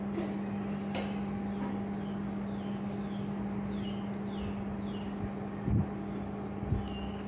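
A steady low hum runs throughout, under a small bird chirping in short, high, falling notes about twice a second. Two dull thumps come about five and a half and six and a half seconds in.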